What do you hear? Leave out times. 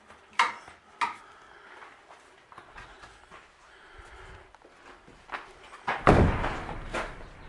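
A door being handled and pushed shut.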